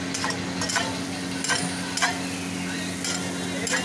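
Dosas sizzling on a large flat griddle, with a steady low hum underneath. A metal ladle or spatula scrapes and taps on the hot surface in about six separate short strokes.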